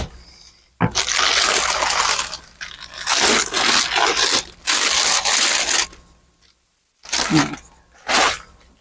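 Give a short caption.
Silver foil-like plastic wrapping crinkling and rustling in repeated bursts as a tied bundle of folded fabric is handled and pulled out of it.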